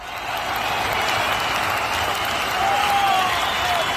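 Crowd applause, swelling in over the first half second and then holding steady.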